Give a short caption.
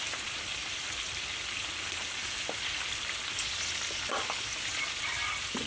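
A whole snakehead fish deep-frying in a wok of hot oil: a steady loud sizzle and bubbling.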